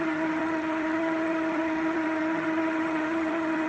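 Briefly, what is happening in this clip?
A steady electrical hum, one low pitch with its overtones, unchanging throughout, over faint hiss.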